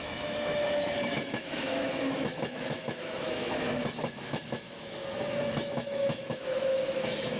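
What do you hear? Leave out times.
Class 390 Pendolino electric train running through the platform, its wheels clacking sharply and irregularly over rail joints.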